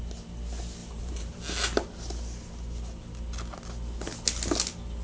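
A small cardboard fitness-band box being opened by hand, its seal and packaging giving two short tearing, scraping rustles about two seconds in and near the end, over a steady low hum.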